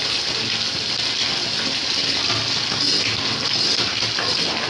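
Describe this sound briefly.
Semolina halwa mixture boiling in a metal kadai.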